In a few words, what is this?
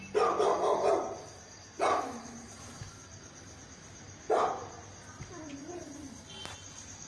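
dog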